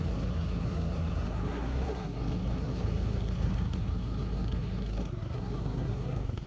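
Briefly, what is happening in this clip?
Small moped engine run hard under throttle as it is ridden across a muddy stretch.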